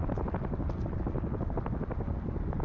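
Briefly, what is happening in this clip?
Wind buffeting the microphone of a camera riding on a moving bicycle: a steady, loud rushing noise.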